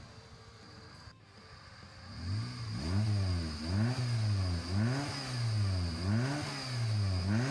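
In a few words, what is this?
car engine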